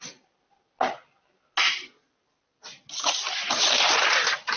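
Handling noise at a lathe: a few sharp knocks, then from about three seconds in a couple of seconds of clattering and rattling as tools and parts are handled.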